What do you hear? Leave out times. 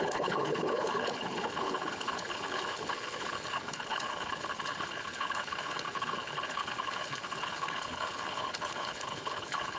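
Scuba diver's exhaled bubbles from the regulator.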